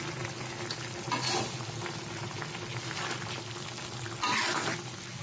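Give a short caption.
Chicken pieces turned with a spatula in a metal pot.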